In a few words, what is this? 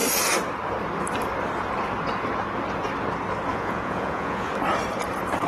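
slurping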